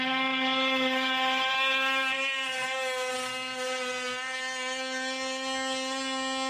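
Cordless DeWalt brushless oscillating multi-tool buzzing at one steady pitch as its blade cuts a 4-inch PVC sewer pipe off flush with a concrete floor.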